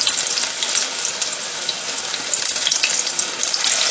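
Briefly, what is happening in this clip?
Spinach and potato pakora batter deep-frying in hot oil in a pot, sizzling steadily with a dense spray of fine crackles.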